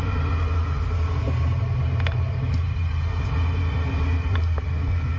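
Steady low rumble of a motorhome driving, heard from under the chassis by the rear axle, with a steady drivetrain hum and a couple of faint clicks.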